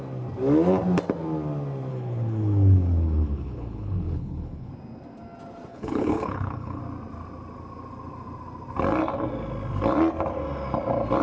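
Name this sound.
car exhaust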